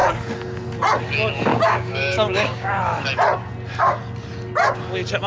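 Police dog barking repeatedly in sharp single barks, about one every half second to a second.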